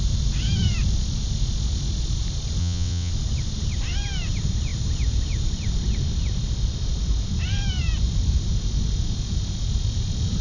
Grass Lake Sanctuary - Nature Trail
Sitting on this nature trail, listening to the sounds of birds and bugs come and go.